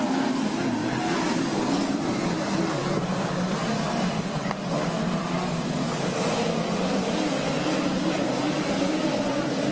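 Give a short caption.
A field of speedway midget cars circulating slowly under caution, lining up two by two for a restart. Several engines run together, their revs rising and falling a little without any full-throttle surge.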